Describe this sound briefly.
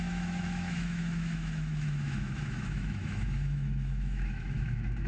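Racing sports car's engine at full race pace from the open cockpit.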